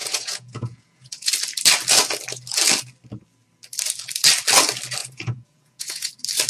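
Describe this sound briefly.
Foil trading-card pack wrappers being torn open and crinkled, one after another.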